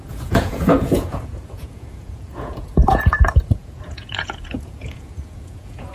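Thick amber liquid pouring and dripping into a glass container, with faint wet drips and squishes and a sharper knock about three seconds in.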